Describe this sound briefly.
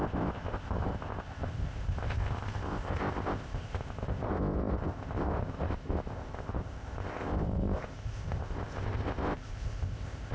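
Air-cooled single-cylinder engine of a Yamaha YBR 125 motorcycle running at road speed under heavy wind buffeting on the bike-mounted camera's microphone.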